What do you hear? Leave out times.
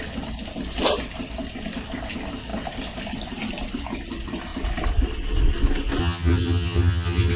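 Water running steadily from a tap into a plastic bucket while a child rinses his hands under the stream.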